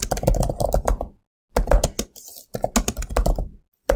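Typing on a computer keyboard: quick runs of keystrokes, broken by two short pauses, about one and a half seconds in and again a little after two seconds.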